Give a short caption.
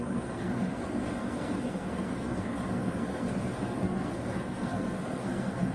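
Vertical turning lathe running, its table spinning a large steel separator drum under the tool.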